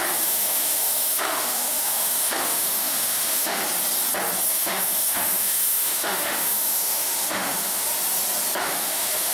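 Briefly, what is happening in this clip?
Hammers striking a hot steel boiler plate being hand-flanged into a steam-locomotive firebox tube sheet.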